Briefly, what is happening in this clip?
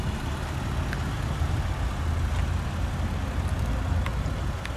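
Steady low rumble of motor-vehicle traffic.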